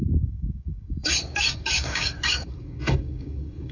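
Kitchen clatter of a metal knife and utensils: a quick run of five sharp clinks or scrapes, then a single sharp click, after a faint low rumble at the start.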